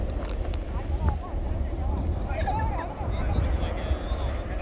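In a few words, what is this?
wind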